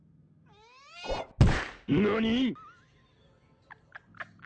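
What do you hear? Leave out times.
Tabby cats squaring off: a long meow, a shorter rising meow.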